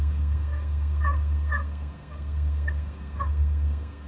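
A steady low hum with a few faint, short, high chirps scattered through it.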